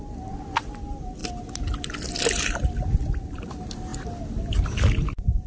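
Wind rumbling on the microphone while a small mullet is handled and unhooked over a wire keep net at the water's edge: a sharp click about half a second in, then two brief bursts of splashing and sloshing, in the middle and near the end.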